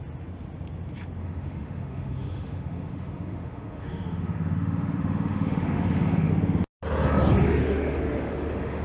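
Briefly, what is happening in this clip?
Roadside traffic noise: a steady rumble of passing vehicles.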